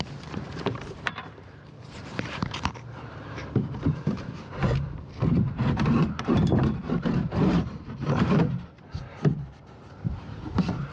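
Plywood bed deck being shifted by hand over its wooden frame: irregular scrapes and knocks of wood on wood, louder and more frequent around the middle of the stretch.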